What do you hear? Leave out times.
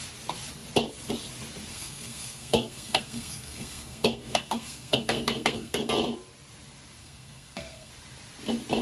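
A Chinese ladle scraping and clanking against a wok as a big batch of pork and vegetables is stir-fried and tossed, over a steady sizzle. The clanks come in quick runs.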